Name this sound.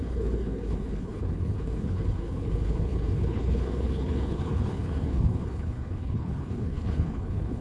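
wind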